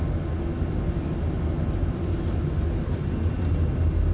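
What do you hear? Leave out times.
Interior of a moving Scania GN 16 articulated city bus: a steady low drivetrain rumble and road noise.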